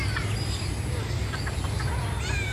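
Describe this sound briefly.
Birds calling in short scattered chirps, crow-like caws among them, over a steady low rumble.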